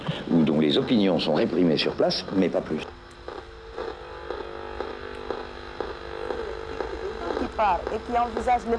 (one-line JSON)
{"title": "Sound of Radio, performance, Toulouse, France - Extract of a sound performance in this wasteland", "date": "2017-12-16 20:33:00", "description": "An extract of the sound performance which proposes sound in headphones mixed by the field recording of this specific place of the waste ground. During the exhibition #Creve Hivernale#", "latitude": "43.63", "longitude": "1.48", "altitude": "138", "timezone": "GMT+1"}